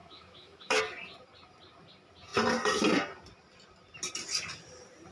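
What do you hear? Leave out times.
Steel pot lid lifted off a steaming cooking pot and set down, a few metal clanks and clatters.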